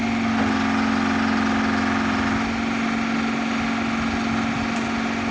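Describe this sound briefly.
Hy-Hoe 685B excavator's diesel engine running at a steady speed, with an even droning tone and no change in pitch.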